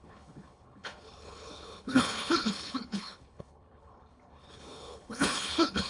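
A man coughing hard in two fits, a string of harsh coughs about one and a half seconds in and another near the end, after inhaling smoke from a bong hit.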